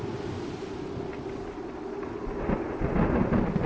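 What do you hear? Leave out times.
Thunderstorm.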